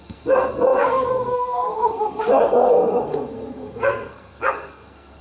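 Puppies play-fighting: a long, drawn-out cry in the first half, then three short barks about half a second to a second apart.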